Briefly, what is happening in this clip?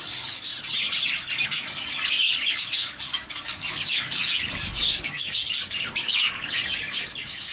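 Many small birds chirping and chattering together in a dense, continuous chorus.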